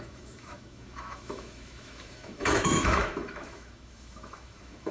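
Hotel room door swinging shut about three seconds in: a heavy thud with a latch clack, among the small knocks and footsteps of someone coming in with bags.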